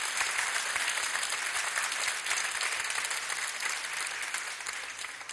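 Audience applauding, many people clapping at once; the applause fades away near the end.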